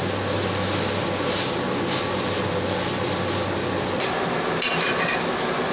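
Steady rumbling noise with a low hum, broken by a short, sharp clatter of several quick knocks about four and a half seconds in.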